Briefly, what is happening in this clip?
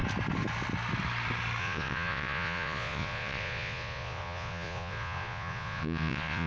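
A tractor engine running steadily, a low even hum.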